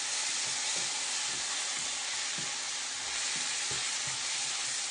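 Diced chicken and peppers sizzling steadily in a stone-coated frying pan, stirred with a wooden spoon that knocks and scrapes against the pan every half second or so.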